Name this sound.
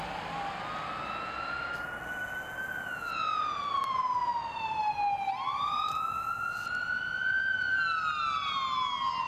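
fire engine siren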